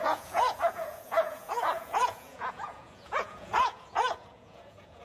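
A bulldog-type dog barking over and over, about two short barks a second, each rising and falling in pitch. The barking stops about four seconds in.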